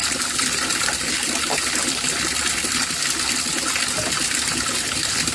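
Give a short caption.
Water trickling steadily.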